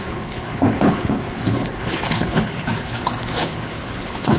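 Handling noise from a smartphone and its cardboard box being picked up and set down: a handful of short taps and knocks, the loudest about a second in and another near the end.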